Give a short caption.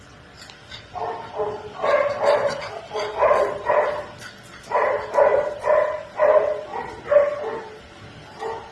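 A dog barking.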